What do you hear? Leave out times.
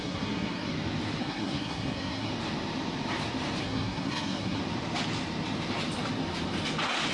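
A streetcar heard from inside the car: a steady rumble of the running car on its rails.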